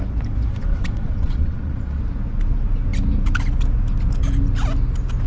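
Steady low background rumble with scattered sharp clicks and small creaks throughout.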